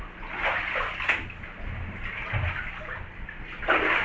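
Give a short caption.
Bathwater sloshing and splashing as a person wades in a filled bathtub in leather work boots and jeans, stepping a boot up out of the water and back in.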